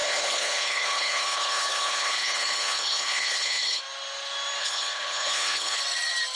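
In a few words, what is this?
angle grinder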